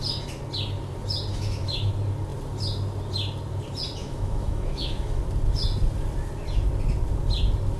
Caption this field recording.
in front of the window, hotel "dannerwirt". recorded june 6, 2008. - project: "hasenbrot - a private sound diary"